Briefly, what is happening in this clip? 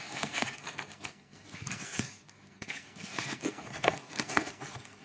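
Foam packing blocks being pushed into a cardboard box around a plastic-wrapped developer unit: irregular rustling, scraping and crinkling of foam, plastic wrap and cardboard.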